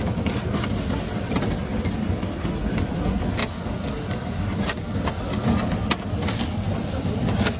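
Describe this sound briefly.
Busy food-stall bustle.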